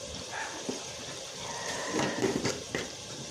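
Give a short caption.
Chicken stew cooking in a large stainless-steel pot: a steady hiss of liquid bubbling.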